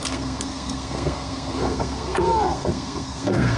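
Old serpentine belt of a 2011 Ford Focus being worked off its pulleys with the tensioner released: a few scraping clicks, a brief falling squeak about halfway through, and another short scrape near the end, over a steady low hum.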